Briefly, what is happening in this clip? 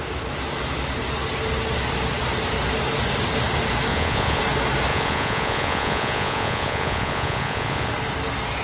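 JR Hokkaido KiHa 40 diesel railcar running along a station platform.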